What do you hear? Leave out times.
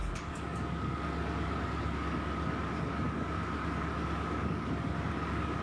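A fishing boat's engine running steadily under a broad rush of wind and sea noise, with a thin steady whine above it.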